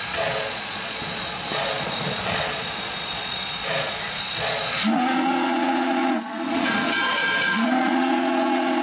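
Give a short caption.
Wilmington & Western 0-6-0 steam locomotive No. 58.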